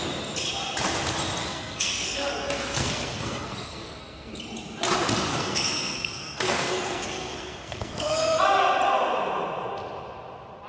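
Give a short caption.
Badminton doubles rally echoing in a sports hall.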